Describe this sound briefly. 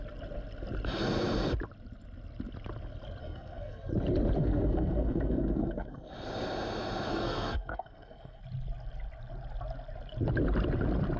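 Scuba diver breathing through a regulator underwater: a short hissing inhale.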